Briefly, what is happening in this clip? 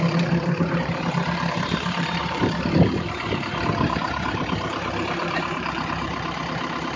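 Heavy wheeled machine's diesel engine running steadily, with a sharp knock heard a few times at uneven intervals. The knock is the fault being filmed.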